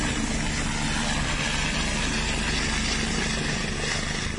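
Helicopter at close range, its rotor and turbine making a loud, steady low drone over a heavy rush of noise.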